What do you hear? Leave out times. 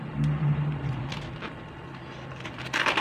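Kitchen knife slicing through a head of cabbage on a wooden cutting board.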